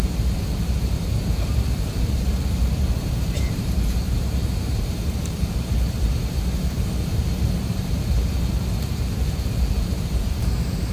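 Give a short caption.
Steady low rumble of an Airbus A380 airliner's engines and airflow, heard inside the cabin from a seat over the wing as the plane descends on approach.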